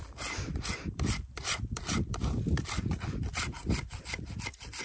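Metal putty knife scraping a lump of damp natural chalk in quick repeated strokes, about three a second, cleaning the dirty outer layer off the wet chalk.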